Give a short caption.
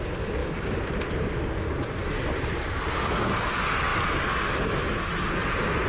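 Wind rushing over a bicycle-mounted GoPro Hero 10's microphone while riding, a steady low rumble with tyre and road noise underneath, swelling louder a few times.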